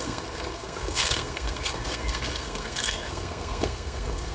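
Paper rustling and crinkling in a few short bursts as burger patties are peeled from their paper sheets and set into a hot pan of onions, which sizzles steadily underneath.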